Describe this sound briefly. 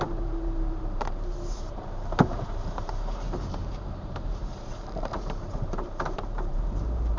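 A car driving on a wet road in rain, heard from a dashcam inside the cabin.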